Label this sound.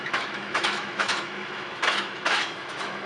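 train wheels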